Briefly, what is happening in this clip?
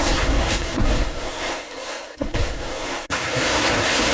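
Rustling and bumping of bed sheets and pillows as they are moved about.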